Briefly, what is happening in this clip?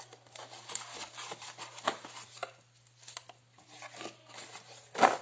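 Unboxing handling noise: plastic packaging crinkling and rustling while a cardboard box and its contents are moved about, in irregular bursts.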